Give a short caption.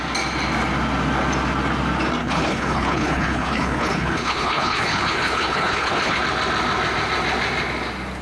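Construction machinery engine running steadily.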